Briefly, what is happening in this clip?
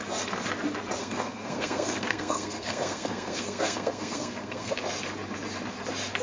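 Three-week-old Great Pyrenees puppies suckling from their mother, with many small wet clicks and faint squeaks, while the mother dog pants steadily.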